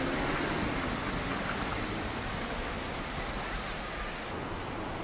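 Steady rushing of a 50 m waterfall, the Velo de la Novia on the Río Claro, plunging into its pool: an even hiss without rhythm. The highest part of the hiss drops away suddenly near the end.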